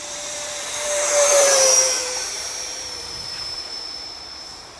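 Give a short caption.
Electric ducted fan of an Arrows Hobby BAE Hawk RC model jet whining in flight.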